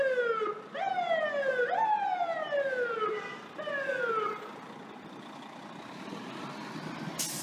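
Fire engine siren sounding four falling whoops in quick succession, each about a second long, and stopping about four and a half seconds in. The fire truck's engine keeps running underneath, with a short hiss near the end.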